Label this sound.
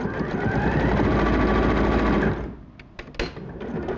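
sewing machine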